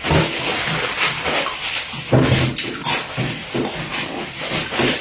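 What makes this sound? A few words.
paper towel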